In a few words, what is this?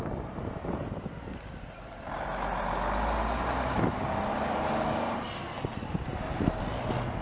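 semi truck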